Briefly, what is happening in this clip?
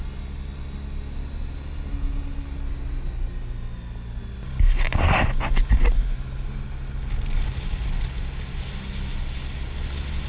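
Polaris RZR side-by-side's engine running as it drives, its pitch rising and falling with the throttle. A few sharp knocks cut through.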